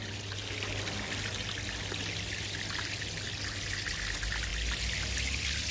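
Dirty tank water gushing steadily from the open end of a lay-flat discharge hose and splashing across stone paving, pumped up by a sludge pump from an underground water tank being cleaned out.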